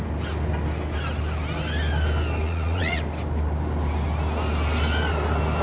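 Brushless motors of an LDARC ET100 micro racing quadcopter whining in flight, the pitch rising and falling with throttle and sweeping sharply up about two and a half seconds in as the quad punches out. A steady low rumble runs underneath.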